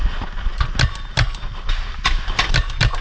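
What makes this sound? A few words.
paintball marker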